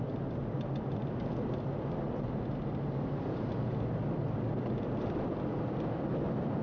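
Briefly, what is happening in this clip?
A vehicle driving at a steady speed: a continuous engine drone and road noise with no change in pitch.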